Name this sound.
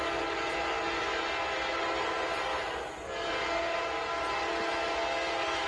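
train horn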